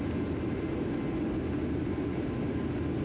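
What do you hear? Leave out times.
Steady cabin noise of a Boeing 757-300 airliner on final approach, heard inside the cabin over the wing: jet engine hum and airflow.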